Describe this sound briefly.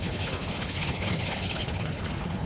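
Replica 1899 steam car's steam engine chuffing as the car drives along: a rapid, even train of exhaust beats over a steady hiss of steam.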